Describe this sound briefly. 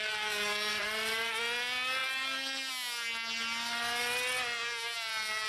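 Fox .36X model glow engine on a model airplane running at high speed with a steady buzzing whine.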